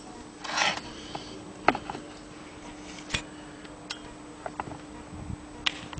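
The hand-crank wheel of a Willcox & Gibbs sewing machine being handled and spun, giving scattered light clicks and knocks with a brief rustle about half a second in.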